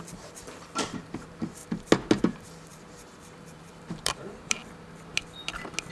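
A small hand tool scraping and ticking against a mobile CPU chip held in the palm while it is cleaned. There is a run of sharp clicks in the middle and a few single clicks later, over a faint steady hum.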